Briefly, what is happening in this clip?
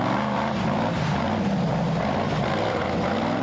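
Rock bouncer race buggy's engine revving hard over and over.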